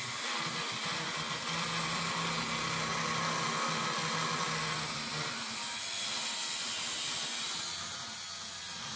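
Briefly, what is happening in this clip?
Parkside PMTS 180 A1 metal cut-off saw: the 1280 W motor starts up with a quickly rising whine, and its 180 mm abrasive disc grinds through a 4 mm-wall square steel tube.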